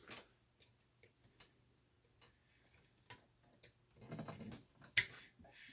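Soldering iron tip scraping and tapping against a transistor tab and the circuit board while desoldering it. There are a few faint scrapes at the start, a short run of scraping around four and a half seconds in, then one sharp click.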